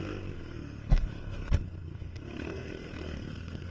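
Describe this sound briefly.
Sport quad's engine revving up and down as it rides a bumpy dirt trail, heard from the rider's helmet camera, with rattling and scraping.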